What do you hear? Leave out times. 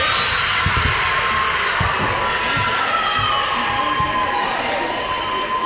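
Volleyball players and spectators shouting and cheering in a gym hall, many high girls' voices overlapping and held.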